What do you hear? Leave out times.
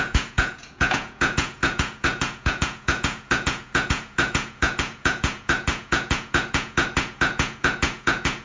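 Two hand hammers forging a steel knife blade on a steel post anvil.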